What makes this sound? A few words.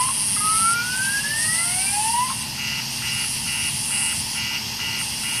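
alarm siren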